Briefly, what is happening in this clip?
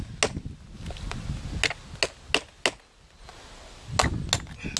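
Club hammer driving a long nail through a painted canvas into a tree trunk: thirteen sharp strikes in bursts of two to four, with short pauses between the bursts.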